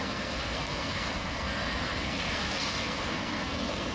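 Burning propane venting from an LPG storage tank: a steady rushing noise that swells a little in its upper part just before the middle.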